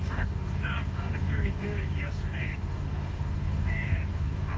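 Cabin drone of a wood-gas-fuelled pickup truck driven at highway speed, heavily loaded: a loud, steady low engine and road noise. A man's voice talks over it in two stretches.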